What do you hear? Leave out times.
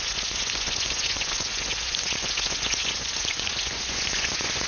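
Pork belly sizzling on a cast-iron cauldron-lid griddle: a steady, dense sizzle with many fine pops of spitting fat.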